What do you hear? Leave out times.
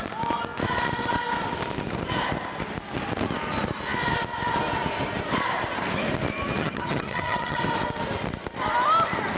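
Sounds of a basketball game in a gym: a ball bouncing on the hardwood and sneakers squeaking, with many sharp knocks, over crowd voices and shouting from players and spectators.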